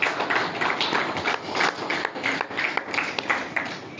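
A congregation applauding: many hands clapping in a dense, irregular patter that starts abruptly and thins out near the end.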